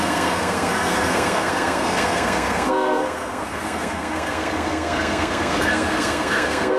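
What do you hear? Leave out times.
CSX freight train passing close by, its four diesel locomotives rumbling and the wheels clacking over the rail joints, while a bell dings steadily.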